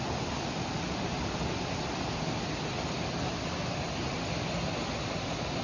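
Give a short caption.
Steady rush of falling water from a waterfall.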